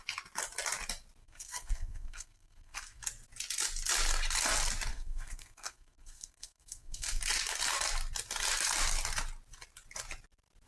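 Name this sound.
card pack wrapper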